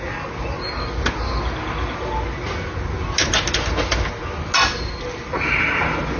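A ratchet wrench clicking in a short quick run as the 10 mm bolt holding the new crankshaft position sensor is run in, followed about a second later by one sharp metallic clack, the loudest sound.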